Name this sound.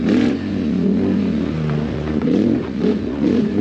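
ATV engine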